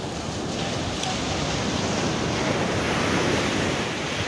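Sea surf washing up a sandy beach: the rush of a breaking wave swells from about half a second in and eases off near the end.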